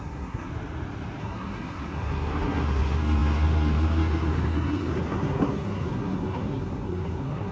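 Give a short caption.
Stream water rushing across a road in a steady noisy wash, heard in several short cuts. Through one stretch a vehicle engine's low hum runs under the water noise.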